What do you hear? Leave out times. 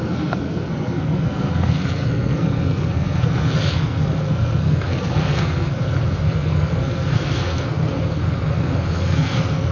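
Malpua batter deep-frying in oil in an iron kadhai: steady sizzling over a low running hum.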